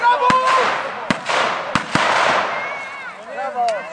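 Firecrackers going off: about five sharp bangs at uneven intervals, over shouting and cheering voices.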